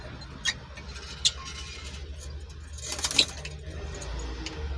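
Fischer's lovebirds giving short, high chirps: single brief ones about a half and one and a half seconds in, then a louder cluster a little after halfway, over a faint low hum.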